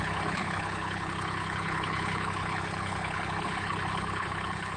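Massey Ferguson GC1710 sub-compact tractor's diesel engine running at a steady speed. There is a sharp click about half a second in and two short metallic clinks near the end.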